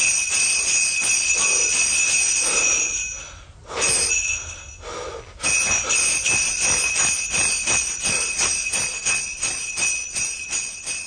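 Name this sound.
sleigh bells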